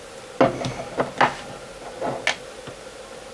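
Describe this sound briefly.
Sharp clicks and taps of fly-tying tools, such as scissors, being handled and set down on the bench.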